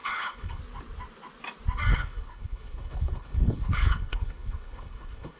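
Beehive smoker's bellows squeezed three times, each a short puff of hiss, about two seconds apart.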